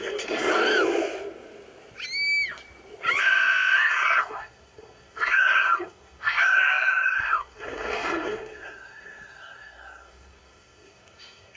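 A wild beast's snarls and shrill, wailing cries, several in quick succession, each arching up and falling off. The last is a long held cry about six seconds in. A faint wavering whine dies away after it.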